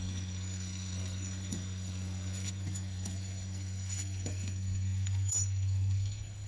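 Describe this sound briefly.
Metal parts of a Caterpillar 424B hydraulic piston pump clinking as the cylinder block is handled and seated in the pump housing.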